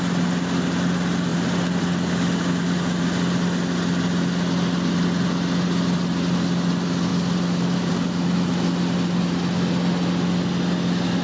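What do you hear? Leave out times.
Robinson R22 Beta II helicopter heard from inside the cabin in flight: the steady drone of its Lycoming four-cylinder piston engine and rotors, with a strong low hum held at one pitch throughout.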